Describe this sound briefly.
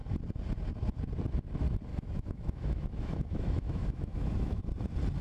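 Wind buffeting the microphone of a motorcycle riding at steady cruising speed, with the Honda CBR250R's single-cylinder engine running faintly beneath it.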